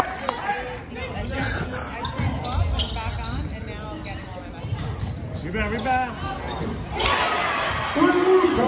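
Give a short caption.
Basketball dribbling and bouncing on a hardwood gym floor, ringing in a large hall, under constant background chatter and calls from players and spectators.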